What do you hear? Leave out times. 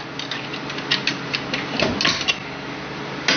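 Metal transmission parts clicking and clinking as the internals of an FW6AEL automatic transmission are handled and worked apart, in short irregular strikes.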